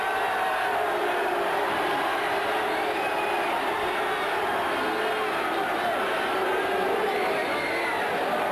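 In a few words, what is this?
crowd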